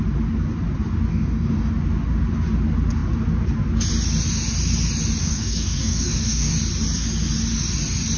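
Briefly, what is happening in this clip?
Steady rumble of the paint booth's air fans, with a SATA Jet 5000 RP spray gun (1.3 mm nozzle) hissing as it sprays paint.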